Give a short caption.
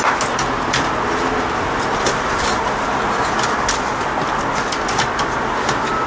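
Scattered light clicks and knocks of a TV power-supply circuit board being handled and set into the set's sheet-metal chassis, over a steady background hiss.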